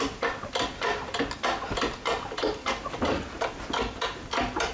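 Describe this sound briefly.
Hand-pumped hydraulic shop press working.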